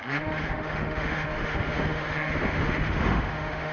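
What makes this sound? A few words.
RC plane motor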